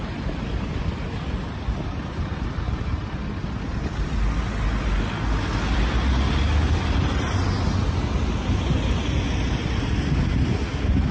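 Outdoor town-street ambience: a steady low rumble of wind buffeting the microphone over distant traffic noise.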